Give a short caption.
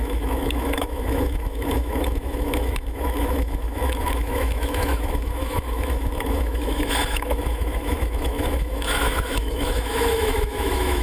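Wind buffeting the microphone of a helmet-mounted camera on a racing cyclocross rider, a steady heavy rumble, with the whir of bicycles on wet pavement and scattered clicks and rattles over it.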